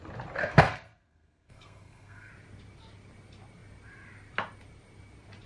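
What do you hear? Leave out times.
Homemade PVC cantilever toolbox with gear-linked arms being opened and closed.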